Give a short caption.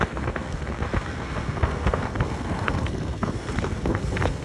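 Wind buffeting the microphone aboard a moving motorboat.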